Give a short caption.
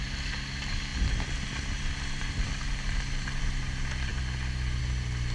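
A car driving on a gravel dirt road: a steady engine hum under tyre and wind hiss, with a few faint clicks.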